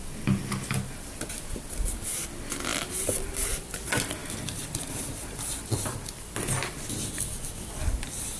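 Paper and cardboard being handled on a worktable: scattered rustles, light taps and small clicks, with one sharper click about three and a half seconds in.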